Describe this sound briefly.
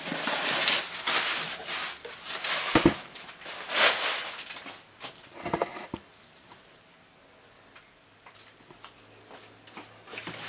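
A cardboard shipping box being unpacked by hand: a utility knife slitting the packing tape, cardboard flaps pulled open, and wrapping paper crinkling as packing is lifted out.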